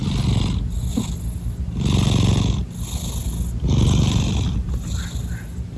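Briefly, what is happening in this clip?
A domestic cat purring faintly while asleep.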